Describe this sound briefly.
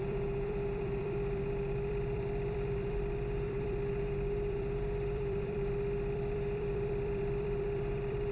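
New Holland tractor's diesel engine running steadily under load while tilling, heard from the driver's seat.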